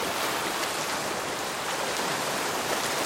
Soundscapes > Nature
Ocean waves on the beach. Recorded on the Isle of Man, Glen Maye Beach. Recorded with Rode NTG5, Tascam DR40.